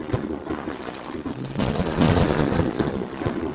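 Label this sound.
thunderstorm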